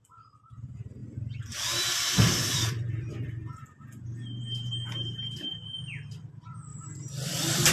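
Corded electric drill driving screws up into ceiling board. The motor runs throughout, with two loud spells of screw-driving a few seconds apart: the first about one and a half seconds in, the second near the end.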